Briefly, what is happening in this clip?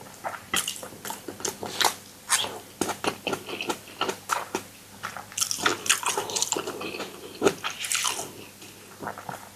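Utensils tossing and mixing a spicy instant-noodle salad in a bowl: irregular clinks and scrapes against the bowl, with soft wet stirring between them.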